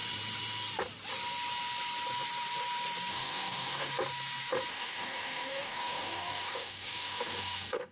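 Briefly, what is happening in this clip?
Cordless drill spinning a wire brush against a steel bench vice, scrubbing it clean.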